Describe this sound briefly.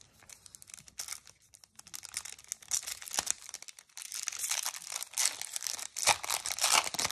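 Foil wrapper of a Topps baseball card pack being torn open by hand and crinkling.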